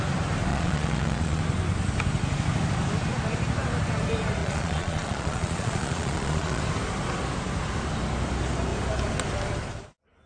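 A departing diesel-hauled express train rolling away down the track: a steady rumble of coaches on the rails with the low throb of its twin Alco WDM-3D diesel locomotives at the head.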